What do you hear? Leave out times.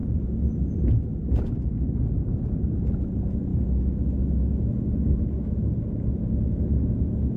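Steady low rumble of a car being driven along a city road: engine and tyre noise.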